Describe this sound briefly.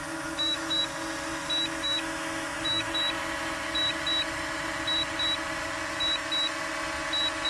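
DJI Mini 2 drone landing, its propellers giving a steady hum.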